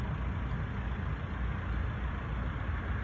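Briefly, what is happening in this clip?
Steady low outdoor rumble.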